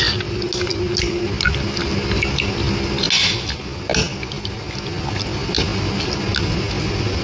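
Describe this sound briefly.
Metal spoon stirring raw pork pieces in soy-sauce marinade in a metal pot: irregular clinks and scrapes of the spoon against the pot.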